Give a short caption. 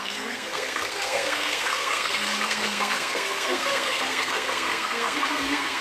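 Whole tilapia frying in hot oil in a pan: a loud, steady sizzle.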